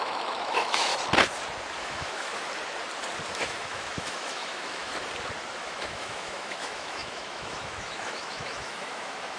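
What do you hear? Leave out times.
Steady rush of a flooded creek's water flowing beneath the bridge.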